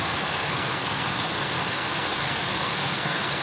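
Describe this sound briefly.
Waterfall of a fast mountain stream rushing steadily over rocks.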